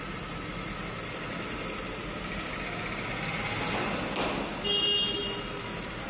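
Chalk writing on a blackboard, with a sharp chalk tap about four seconds in, over steady background noise. A short horn toot sounds about five seconds in.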